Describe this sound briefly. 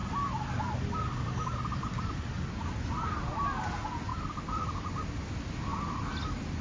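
Zebra dove (perkutut) cooing.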